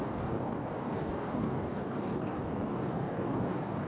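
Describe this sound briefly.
Steady road noise of a car driving, with tyre and engine noise blended into an even, unbroken rush.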